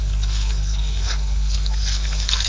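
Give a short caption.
African wild dogs' high-pitched twittering calls.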